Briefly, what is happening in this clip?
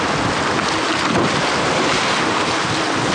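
Water rushing and splashing along the hulls of a Telstar 28 trimaran sailing at speed, with wind buffeting the microphone.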